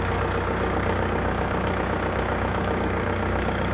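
Kubota MU4501 tractor's 2434 cc diesel engine idling steadily and evenly. It runs with very little vibration, which the dealer credits to its balancer shaft.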